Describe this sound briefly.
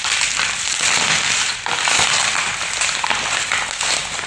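Plastic mailer bag and bubble wrap crinkling and crackling continuously as a parcel is torn open and handled, with foil sachets rustling inside.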